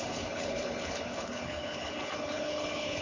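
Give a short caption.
Home-built vertical-auger grain mixer running nearly empty, its 2.2 kW three-phase electric motor driving the auger through a V-belt and pulley with a steady hum.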